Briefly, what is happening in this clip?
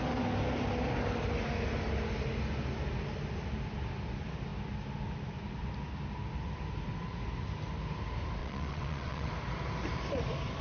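Steady low outdoor rumble.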